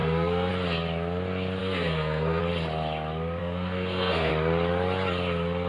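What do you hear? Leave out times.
Backpack two-stroke brush cutter with a metal blade running at high revs. Its engine pitch rises and falls again and again as the blade is swung through thick grass and takes load.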